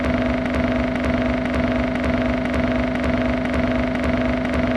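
A steady drone with two held tones, one low and one in the middle, over a fluttering low rumble.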